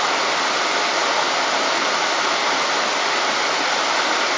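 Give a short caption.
Steady rushing of flowing stream water, an even noise with no breaks and no other events.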